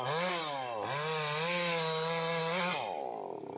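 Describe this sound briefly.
Maximus 57cc two-stroke chainsaw running at full throttle as it cuts through a teak log, its engine note dipping under load and picking back up as the chain bites.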